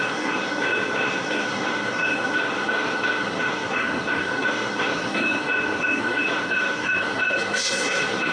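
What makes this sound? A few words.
crossing bell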